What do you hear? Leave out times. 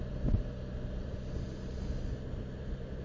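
Can-Am Spyder RT three-wheeler's Rotax 1330 ACE inline-three engine running at a steady cruise, under wind and road noise.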